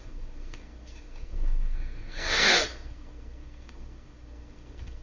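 A single short, noisy blast of breath from a person, sneeze-like, about two and a half seconds in. Faint clicks of trading cards being handled can be heard around it.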